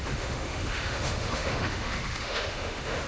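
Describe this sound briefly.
Mountain bike descending a dirt singletrack: wind buffeting the camera microphone over tyres rolling on dirt, with frequent knocks and rattles from the bike over bumps.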